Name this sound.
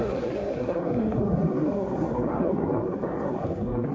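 skateboard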